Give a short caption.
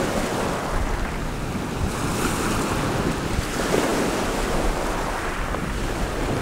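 Sea surf.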